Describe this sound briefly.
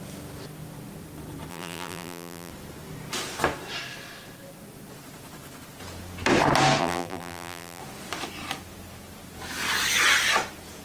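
Hands working a Milwaukee Packout plastic rolling tool chest and tools: scattered plastic clicks, knocks and sliding scrapes.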